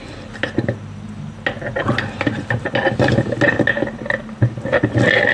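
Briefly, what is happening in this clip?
Light metallic clicks and knocks of a brass lock cylinder being handled, fitted into and clamped in a small metal screw vise.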